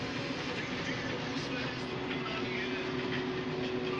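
Case IH 1620 Axial-Flow combine running, heard from inside the cab: a steady mechanical rattle and drone, with a steady whine coming in about halfway through.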